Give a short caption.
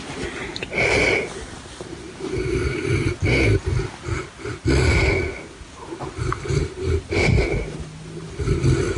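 A St. Bernard dog breathing noisily through its nose as it rests.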